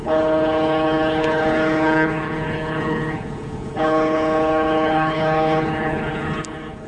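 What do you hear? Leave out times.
Cruise ship MS Eurodam's horn sounding three long, steady blasts, each holding several pitches at once.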